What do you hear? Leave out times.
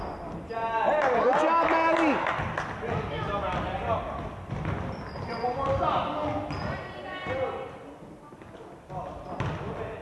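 Basketball bouncing on a hardwood gym floor during play.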